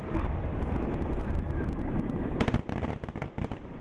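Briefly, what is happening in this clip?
Aerial fireworks shells bursting in quick succession: a continuous deep rumble of booms.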